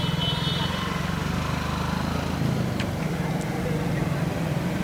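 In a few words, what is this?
engine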